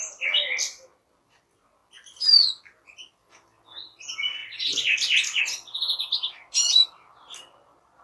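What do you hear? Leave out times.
Chorus of finches (European goldfinch, European greenfinch and Eurasian siskin) singing: twittering chirps and rapid rattling trills in bursts with short pauses between.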